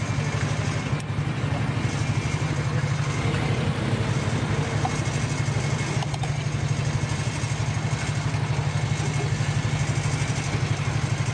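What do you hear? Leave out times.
A small engine idling steadily, a low, even drone with a fast pulse, over general street noise.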